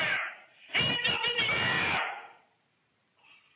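Shouting on police body-camera audio: a man yelling, in two loud bursts, the second running from about one to two seconds in.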